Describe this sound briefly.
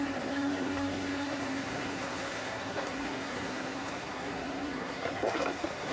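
Mini excavator's diesel engine running steadily while the bucket rakes through weeds and brush, with crackling of plants at times.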